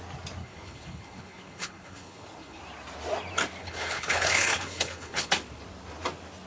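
Nylon zip ties being fastened by hand: sharp clicks, then a short ratcheting rasp as a tie is pulled tight about three and a half seconds in, followed by a few more single clicks. A steady low hum runs underneath.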